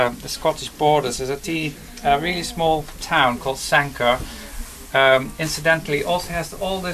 Jamieson & Smith, Shetland Islands, UK - Tom of Holland's master darning class, Shetland Wool Week, 2013
This is the sound of the wonderful Tom van Deijnen AKA Tom of Holland introducing his darning masterclass during Shetland Wool Week 2013. Tom is an exceedingly talented mender of clothes as well as a superb knitter. Meticulous in detail and creative with his ideas, his philosophy on mending clothes is both imaginative and practical. I love this introduction at the start of his class, where you can clearly hear how impressed everyone in attendance is to see Tom's wonderful examples of mended and hand-knitted clothes, and you can also hear some of the busyness and atmosphere in the Jamieson & Smith wool shop during Wool Week - the frequency of the chimes on the door jangling every few seconds signify the huge numbers of folk coming in and out to buy yarn! Listen out for "oohs" and "aahs" as Tom produces his textiles for people to see.